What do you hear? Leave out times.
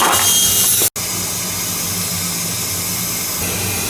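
High-speed dental handpiece with a diamond bur running, a steady high whine over hiss, trimming a provisional crown.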